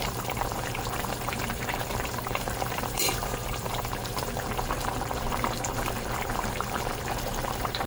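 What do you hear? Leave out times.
Green-tomato and fish curry bubbling at a simmer in a pot, with many small pops over a steady low hum.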